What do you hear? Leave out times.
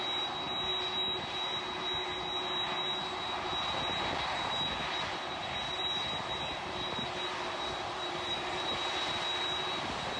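Jet airliner's turbofan engines running loud and steady: a broad rush of engine noise with a constant high-pitched whine over it.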